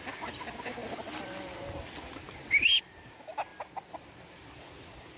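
Roosters clucking, with one short, sharp rising call about two and a half seconds in that is the loudest sound, followed by a few faint ticks.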